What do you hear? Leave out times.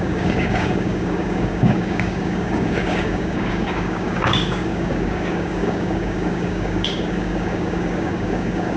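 Kitchen prep sounds: scattered knocks of a knife on a wooden chopping board and light ringing clinks of a metal spoon against a ceramic bowl and glass spice jar.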